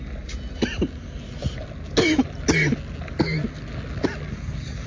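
A man coughing hard, a run of short harsh coughs one after another, from a long hit off a vape held until its light blinks (a "blinker").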